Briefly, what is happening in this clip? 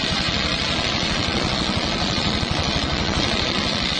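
Engine-driven homemade circular saw bench running steadily.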